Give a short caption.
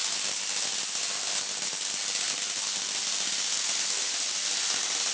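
Large Tesla coil firing, its metre-long lightning arcs crackling loudly and without a break, with a steady buzz underneath.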